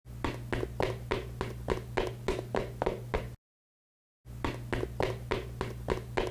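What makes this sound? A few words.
tapping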